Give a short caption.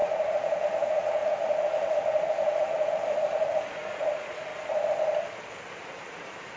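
Steady electric whine from a Huina radio-controlled toy excavator's motor, switching on and off in stretches.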